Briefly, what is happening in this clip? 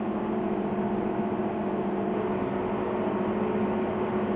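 Steady electrical hum from a room of motor-control and DC thyristor drive panels, with several held tones over a faint whir.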